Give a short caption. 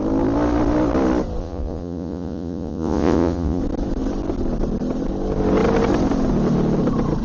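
Dirt bike engine running hard, its pitch rising and falling again and again as the throttle is worked.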